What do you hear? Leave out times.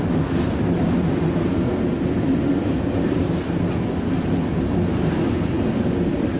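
Loaded freight tank cars rolling steadily past. Their steel wheels make a continuous rumble and clatter on the rails.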